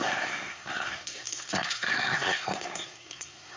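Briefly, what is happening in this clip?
A Rottweiler puppy and another young dog play-fighting.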